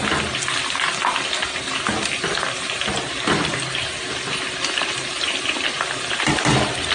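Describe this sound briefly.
Batter-coated chicken pieces deep-frying in hot oil: a steady sizzle full of small crackling pops.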